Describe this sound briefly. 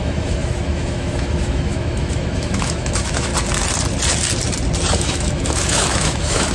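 Small plastic bags of diamond painting drills being handled, crinkling and rustling.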